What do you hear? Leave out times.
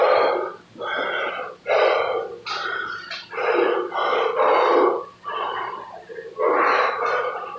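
A man breathing hard and rhythmically from exertion during kettlebell swings and burpees.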